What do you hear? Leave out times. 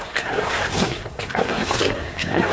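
Lake water splashed and sloshed by hand over a carp lying on a wet unhooking mat at the water's edge, keeping the fish wet before release.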